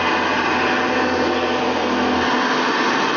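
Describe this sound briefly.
Mid-1950s Hoover Model 634 upright vacuum cleaner running steadily, its motor and brush roll working over carpet.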